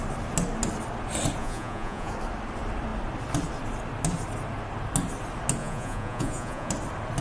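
Pen tapping and scratching on a writing board as words are written by hand: irregular sharp clicks, faint against a low room hum.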